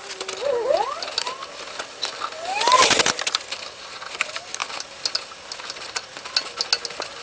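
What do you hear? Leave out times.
A 5/16-18 tap squeaking in the steel as it is turned by hand, several short squeaks rising and falling in pitch.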